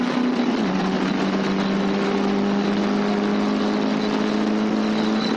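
Caterham Seven race car engine running under wind and road noise. Its note drops slightly about a second in, then holds steady.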